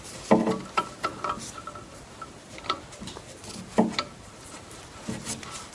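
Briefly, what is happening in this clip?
Hex key and small metal parts handled during assembly of a tractor's hydraulic lift cover.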